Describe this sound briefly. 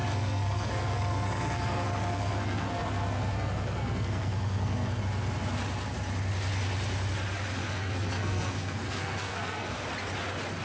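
Diesel-electric freight locomotive hauling a train of covered hopper wagons past. Its engine hum is loudest for most of the time.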